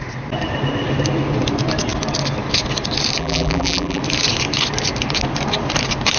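Clear plastic tape film crinkling and crackling as it is handled and bent into shape, with a few sharper snaps in the second half.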